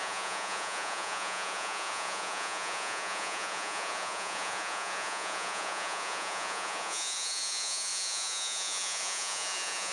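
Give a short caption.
EF64 electric locomotive standing with its cooling blowers running: a loud, steady rush with a low hum.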